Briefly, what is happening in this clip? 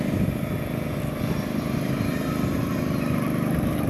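An engine running steadily.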